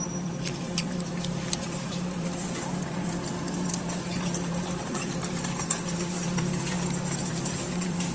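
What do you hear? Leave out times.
Steady low hum of a supermarket refrigerated display case, with faint clicks and crinkles of plastic-wrapped tofu packages being handled.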